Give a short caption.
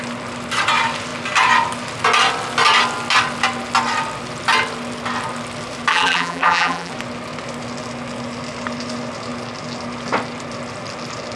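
Jeon frying on an oiled griddle, a steady sizzle with a low hum underneath. A metal utensil scrapes and taps against the pan in bursts.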